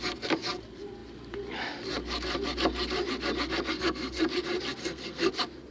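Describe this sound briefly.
Pocket-knife saw blade of a Victorinox RangerGrip 130 mm cutting through a wooden pole about 8 cm thick.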